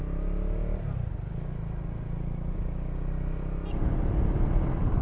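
Single-cylinder KTM Duke motorcycle engine running under way, heard from the rider's seat. There is a sharp click about three and a half seconds in, and then the engine gets louder and rougher, with more rushing noise.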